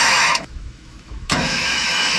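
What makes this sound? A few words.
electric motor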